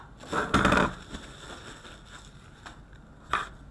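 Foil trading-card pack wrappers crinkling as a pack is pulled from a stack: a loud burst of crinkling about a second in, and a short crackle near the end.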